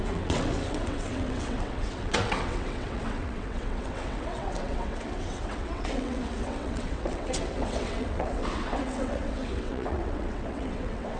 Poznań, express tram line, kurpińskiego stop - waiting for my ride
waiting for a tram, old and modern carriages arrive, squeals of young pigeons
Poznań, Poland, 18 July, ~10:00